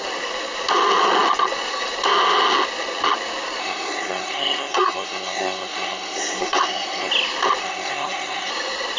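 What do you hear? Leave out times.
Steady high-pitched insect drone from the forest.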